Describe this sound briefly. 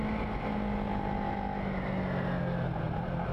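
Kawasaki Ninja 650R's parallel-twin engine heard from the rider's seat while riding.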